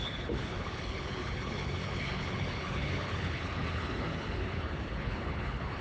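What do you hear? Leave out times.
Steady low rumble of outdoor city background noise.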